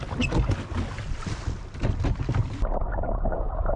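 Water splashing and sloshing with scattered small knocks and clicks. About three seconds in, the sound turns dull and muffled.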